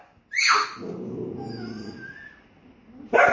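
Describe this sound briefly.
A dog barking at the window.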